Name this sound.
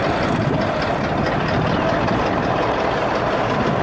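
construction machinery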